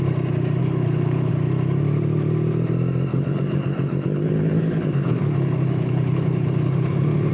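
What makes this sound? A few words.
motorcycle exhaust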